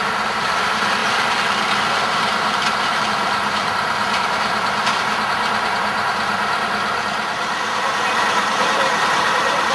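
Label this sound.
vehicle engine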